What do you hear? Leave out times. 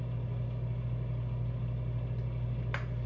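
A steady low machine hum.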